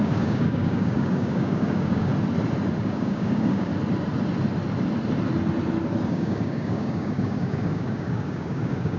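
Steady road and engine noise from inside a car's cabin cruising along a motorway.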